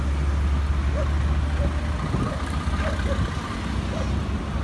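Steady low rumble of road traffic from the highway, easing a little about two seconds in.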